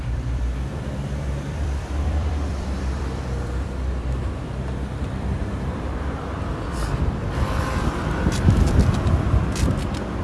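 Road traffic: a motor vehicle's engine running close by, then louder road noise as traffic passes, with several sharp clicks in the second half.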